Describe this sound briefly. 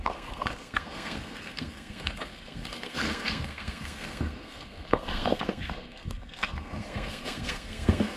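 Labrador–husky mix dog snatching roast beef from a man's mouth and chewing it at close range: a steady run of short mouth clicks and smacks.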